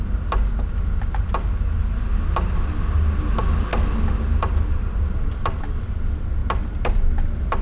from/behind window, Mladinska, Maribor, Slovenia - alternating drops